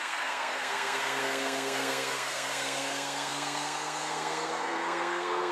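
BMW 1 Series coupé accelerating out of a corner on a wet track, its engine note rising steadily in pitch over the hiss of tyres on a wet road, building to its loudest near the end.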